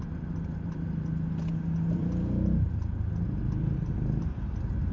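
Motor vehicle engine running steadily, its pitch briefly rising and then dropping back about two to three seconds in.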